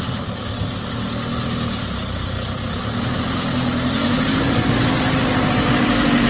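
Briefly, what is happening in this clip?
ZIL-131 logging truck's V8 petrol engine pulling the loaded truck through deep mud, growing steadily louder as it comes close.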